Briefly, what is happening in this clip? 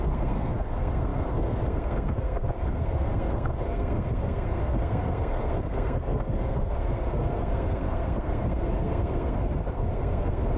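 Steady engine hum and road noise of a vehicle being driven, the engine's pitch drifting a little as it goes.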